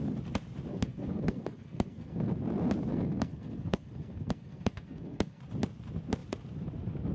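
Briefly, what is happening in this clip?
Daytime display fireworks.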